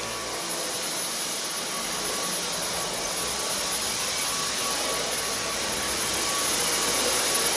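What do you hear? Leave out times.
A Dyson vacuum cleaner running steadily.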